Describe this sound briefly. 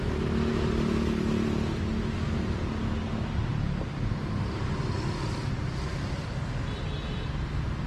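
City street traffic: engines and tyres passing in a steady rumble, with several vehicle horn toots scattered through.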